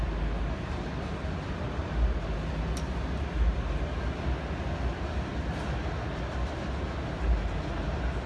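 Steady low rumble of a busy trade-show hall, swelling a few times. A few faint clicks sound through it.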